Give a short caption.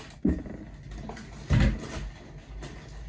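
Tissue paper rustling and crinkling as a pair of golf shoes is unwrapped and lifted out of its box, with sharp knocks and thumps as the shoes are handled and set down.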